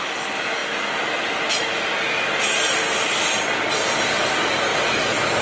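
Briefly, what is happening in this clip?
Double-stack intermodal container cars of a CN freight train rolling past, steel wheels on the rails making a steady rushing rumble.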